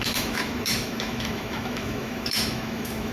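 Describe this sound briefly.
Hands handling a plastic microwave control-panel housing and small tools on a table: scattered light clicks and knocks.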